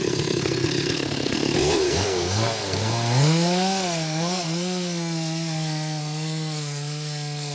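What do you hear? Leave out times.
Stihl two-stroke chainsaw running at high revs while cutting into a large teak trunk.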